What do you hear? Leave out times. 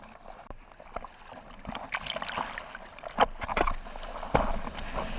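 Sea water rushing and splashing over a GoPro mounted on the nose of a bodyboard in choppy whitewater, with many irregular sharp slaps of spray against the camera housing.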